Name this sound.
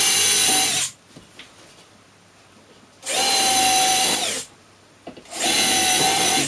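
drill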